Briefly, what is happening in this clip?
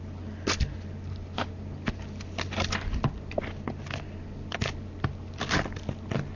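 Scissors cutting open a paper mailer envelope: faint, scattered snips and clicks of the blades and of the paper being handled.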